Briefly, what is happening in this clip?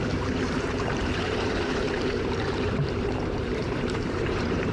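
Small waves washing against the rocks of a jetty, with gusts of wind on the microphone swelling a few times and a steady low hum underneath.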